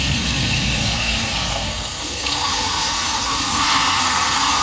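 Water running and splashing as it rinses out the cylinders of a seized Ford 289 V8, flushing out neutralised acid residue and debris. The sound of the flow changes a little over two seconds in.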